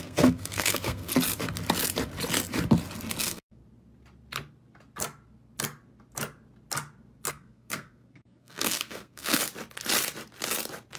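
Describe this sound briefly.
Hands squeezing and kneading slime: dense wet crackling and popping.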